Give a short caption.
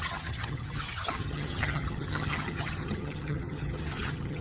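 Wind rumbling on the microphone over water lapping and splashing around a small raft of floating plastic drums.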